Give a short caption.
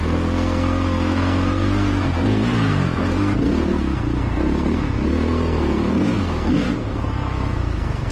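Dirt bike engine being ridden hard, revving up and down repeatedly, its pitch rising and falling throughout.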